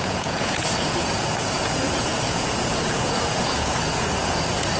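Crickets chirping in a steady high-pitched pulse over a steady low background hum, with a couple of faint clicks in the first second.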